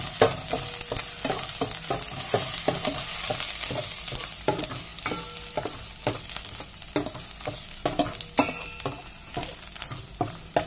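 Metal spoon scraping and clinking repeatedly against a stainless steel pot while stirring aromatics frying in sizzling hot oil.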